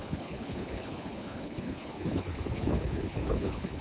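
Gusty storm wind buffeting the microphone, the gusts growing heavier and more uneven in the second half.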